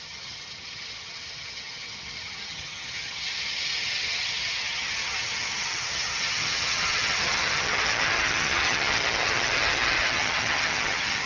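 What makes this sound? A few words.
rain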